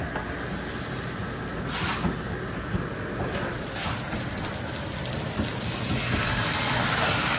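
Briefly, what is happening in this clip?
Bánh xèo batter ladled into a hot oiled frying pan, sizzling.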